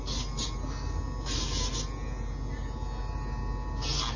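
Battery pet nail grinder running with a steady hum, with a few short bursts of high grinding hiss as it is touched to a puppy's claws, the longest starting about four seconds in.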